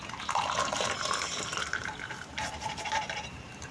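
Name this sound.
pouring tea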